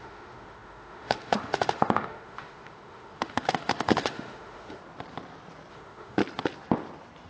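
Paintball markers firing in four quick strings of rapid shots, each string a fast volley of sharp pops lasting under a second.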